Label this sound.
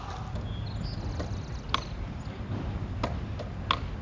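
skateboard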